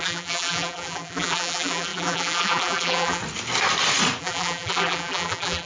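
Cardboard shipping mailer being opened by hand, with repeated irregular tearing, scraping and rustling of cardboard.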